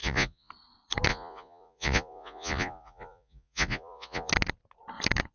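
Bushcraft knife blade (J&V Celtíbero CDS) cutting into a wooden stick: a series of about eight crisp shaving cuts, roughly one every two-thirds of a second, as a point and notch are carved.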